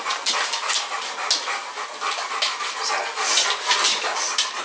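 A dog panting steadily, a quick run of breaths in and out.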